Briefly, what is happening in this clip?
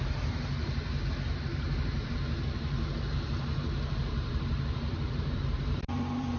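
Ferry's engine running with a steady low drone under a broad rush of noise.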